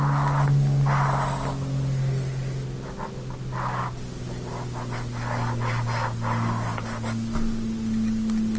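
A metal-nibbed swatch pen scratching wet ink onto planner paper in a series of short back-and-forth strokes, with a sharp tap about seven and a half seconds in. A steady low hum runs underneath.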